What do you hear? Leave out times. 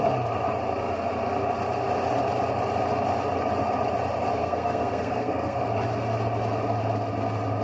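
Motorcycle engine running steadily at highway cruising speed, with wind and road noise on a camera mounted on the bike.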